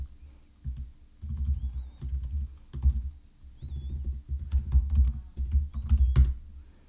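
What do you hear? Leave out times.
Typing on a computer keyboard: a quick, irregular run of keystrokes with pauses, plus a few mouse clicks.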